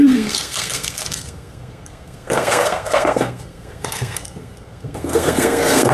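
Small plastic party favours (toy rings, pencils, curly silly straws) clattering and rustling as they are gathered up off a hard floor and put away, in several bursts with short pauses between. A brief voice sound right at the start.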